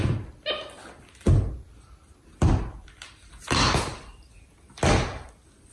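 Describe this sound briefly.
A capuchin monkey slamming a sneaker down on a hard marble tile floor.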